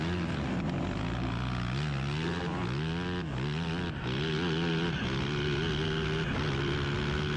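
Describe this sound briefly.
2009 Yamaha YZ450F single-cylinder four-stroke engine driving a grass kart at race pace, heard onboard. It revs up and drops back again and again through gear changes and corners.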